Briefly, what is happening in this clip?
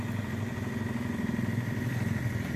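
A small engine running steadily at an even speed, with a faint high whine over it.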